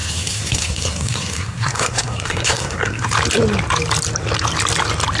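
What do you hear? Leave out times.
Water sloshing, splashing and dripping as pieces of dried fish are washed by hand in a clay bowl of water.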